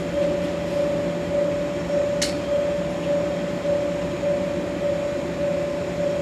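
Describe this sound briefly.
Steady hum with a high tone from a stationary 117-series electric train's auxiliary equipment idling, pulsing slightly in an even rhythm.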